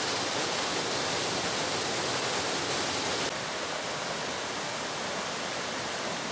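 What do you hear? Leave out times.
Water rushing over rock from small waterfalls and cascades, a steady dense rush of noise.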